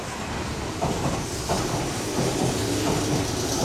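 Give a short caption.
Meitetsu electric commuter train pulling in along the platform, wheels clattering over the rail joints. It grows louder to a peak.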